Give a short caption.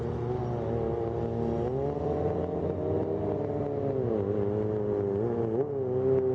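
Motorcycle engine revving up and down over and over, the throttle worked continuously to hold the bike up on one wheel during stunt riding.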